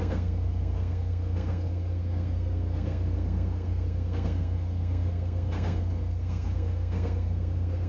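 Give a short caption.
JR Kyushu 819 series DENCHA electric train heard from inside the car while running, with a loud, steady low rumble.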